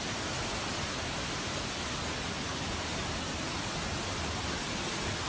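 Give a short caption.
Hurricane-force wind and heavy rain: a steady, even rushing noise.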